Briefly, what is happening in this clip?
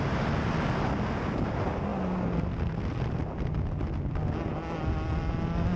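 Onboard sound of a USF2000 open-wheel race car's four-cylinder engine at racing revs, with wind buffeting the cockpit.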